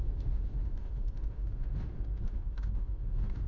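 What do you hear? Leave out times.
Four-wheel-drive vehicle driving on a rough road: a steady low engine and road rumble.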